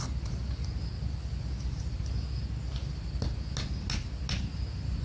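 A run of five sharp clicks in the last two seconds, from hands working a ground snare trap at its wooden stake. Under them runs a steady high buzz of insects, typical of crickets.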